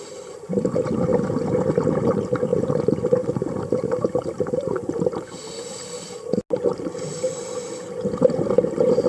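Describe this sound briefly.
Scuba diver breathing through a regulator underwater.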